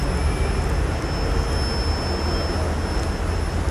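Steady low outdoor background rumble with a faint high whine, and a single sharp click just as it begins.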